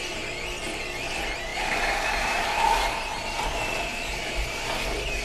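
Green Star twin-gear juicer running as produce is pressed down its chute with the plunger: a steady motor whir under a wavering high whine from the crushing gears, growing a little louder with a low rumble from about one and a half seconds in.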